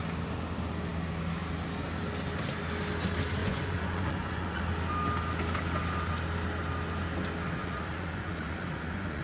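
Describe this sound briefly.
Diesel engine of a 2012 Bobcat T190 compact track loader running steadily while the machine drives on dirt.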